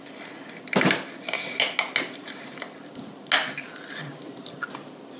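A few sharp crunches of hard sugar-candy 'rocks' being bitten and chewed, spread over several seconds with quiet between them.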